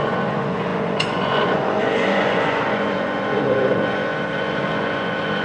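Steady machine hum with a continuous pitched drone, and a single sharp click about half a second in.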